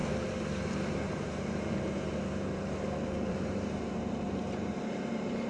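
Motorboat engine running steadily at speed, a constant drone with a rushing hiss over it. The deepest part of the drone falls away about four and a half seconds in.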